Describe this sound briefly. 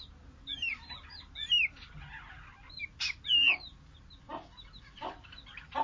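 Young Vietnamese, Kala Nawab and Shamo cross gamefowl chicks peeping and clucking: many short, high calls that slide down in pitch, coming irregularly and overlapping.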